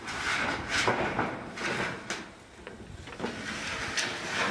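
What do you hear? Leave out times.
Corrugated metal roofing sheets scraping and rattling as they are dragged across wooden roof battens and lifted off, with scattered metallic clanks and knocks.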